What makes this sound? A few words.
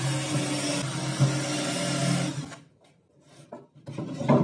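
cordless drill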